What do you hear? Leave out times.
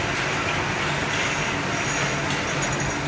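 Automatic glass-bottle washing and drying machine and its bottle conveyor running: a steady mechanical hum and hiss, with light clinks of glass bottles on the conveyor now and then.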